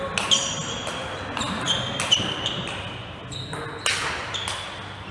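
Table tennis ball being struck by rubber paddles and bouncing on the table in a fast rally: a quick series of sharp, ringing pocks, roughly two a second.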